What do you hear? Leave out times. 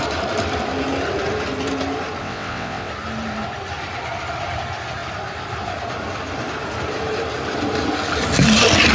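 Battery-powered Plarail toy shinkansen trains running on plastic track: a steady motor whir with the clatter of plastic wheels on the track.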